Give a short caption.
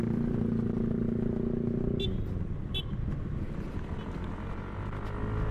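Yamaha NMAX scooter's single-cylinder engine running at a steady speed under rumbling wind and road noise.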